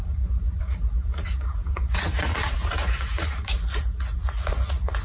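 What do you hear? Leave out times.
Glossy Vogue magazine pages being handled by hand: irregular paper rustling and crinkling.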